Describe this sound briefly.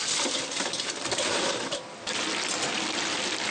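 Chicken deep-frying in a vat of hot oil.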